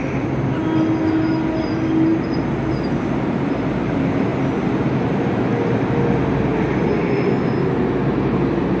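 Metro-North M8 electric multiple-unit train moving past along the platform: a steady noise of the cars and wheels on the rails, with a brief steady tone about a second in.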